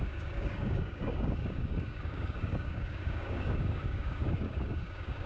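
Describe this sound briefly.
Boat engine running under way.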